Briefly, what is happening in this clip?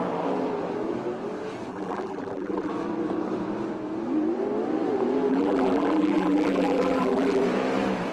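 Several non-winged sprint car engines racing together, their pitch rising and falling as the cars lift and accelerate through the turns.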